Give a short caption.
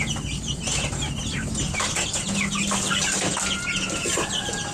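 Chickens clucking while small chicks peep continuously in short high chirps, with scattered light clicks.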